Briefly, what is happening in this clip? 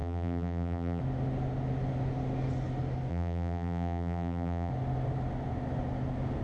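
Ram pickup's engine and Flowmaster Super 44 exhaust heard from inside the cab while cruising on the highway.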